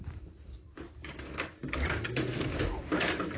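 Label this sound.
engine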